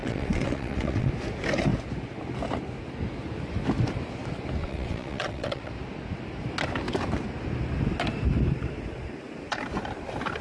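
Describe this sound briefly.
Toy tractors knocking and clattering against each other inside a woven plastic sack as it is carried and set down.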